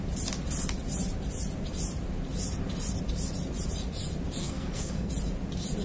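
Paintbrush bristles scratching over paper in quick back-and-forth strokes, about three a second, faint.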